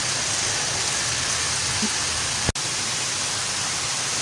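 Jalebi batter deep-frying in hot ghee: a steady, even sizzle. It breaks off for an instant about two and a half seconds in, then carries on.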